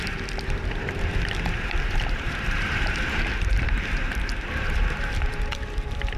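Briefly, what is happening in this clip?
Skis hissing steadily through snow on a downhill run.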